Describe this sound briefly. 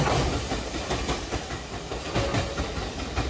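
Limited express electric train running past a station platform.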